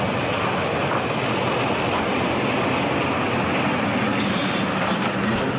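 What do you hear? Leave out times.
Small diesel locomotive hauling a short mixed train slowly past: the engine runs steadily under the rumble of wheels on the rails.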